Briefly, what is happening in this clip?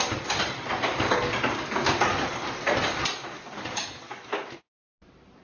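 Motorized Lego Technic catapult running in rapid fire.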